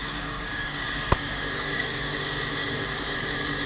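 Vertical inline centrifugal water pump running: a steady electric-motor hum with a thin high tone over it. A single sharp click about a second in.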